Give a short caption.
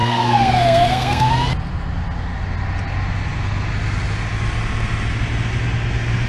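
Star 266 fire truck approaching and passing on an emergency run: its engine grows louder.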